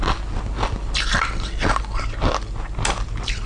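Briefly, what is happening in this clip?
Close-miked crunching of a thin hollow ice shell being bitten and chewed: sharp cracks as the ice breaks.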